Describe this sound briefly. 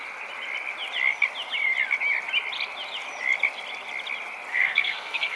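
Frogs calling at a pond: one short call repeated at a steady pace over a dense background chorus, with higher, shorter calls mixed in for a while.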